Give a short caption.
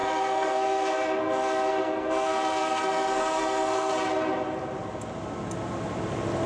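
EMD GP9 diesel locomotive approaching under power, its engine growing steadily louder.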